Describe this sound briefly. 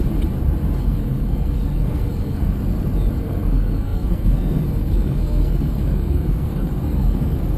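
Car driving along a highway: steady tyre and engine noise, a low, even rumble.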